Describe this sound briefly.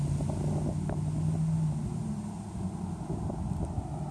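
2009 Ford F-150's 5.4-litre three-valve V8, fitted with an electric exhaust cutout, running and accelerating.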